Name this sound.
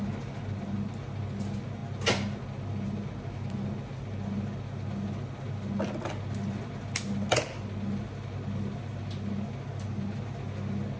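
machine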